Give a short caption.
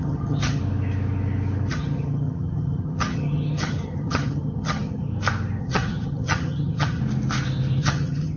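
A chef's knife chopping green onions on a wooden cutting board.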